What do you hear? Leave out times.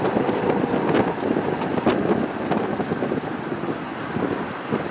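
Tram running along its track, heard from on board, with wind buffeting the microphone.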